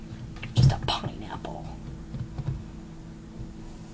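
Soft handling sounds as canned pineapple rings are pressed into a metal baking pan over a sticky brown-sugar caramel, with a sharp knock about a second in and a few lighter clicks after it, over a low steady hum.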